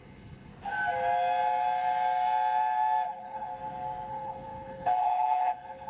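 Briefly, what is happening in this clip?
Steam whistle of the Peppercorn A1 Pacific locomotive 60163 Tornado, several tones sounding together.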